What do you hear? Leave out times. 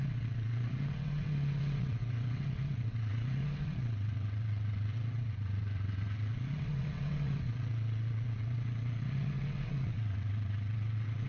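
Yamaha snowmobile engine running under way.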